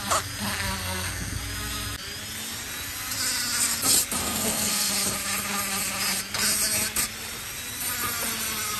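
Small pen-style rotary tool whining at high speed as it cleans rust off metal, its pitch dipping and recovering as the bit bears on the part. First a small wire-brush wheel works a steel strip, then a sanding drum works a tattoo-machine frame, with a gritty scrubbing hiss where it bites hardest.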